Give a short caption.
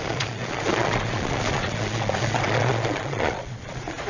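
Plastic rubbish bags rustling and crinkling as gloved hands pull and shift them through a full bin.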